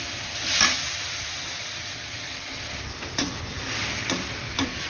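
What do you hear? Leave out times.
Freshly grated beetroot sizzling as it is sautéed in a stainless steel pan to cook off its raw smell, with a steel ladle scraping and clinking against the pan as it stirs.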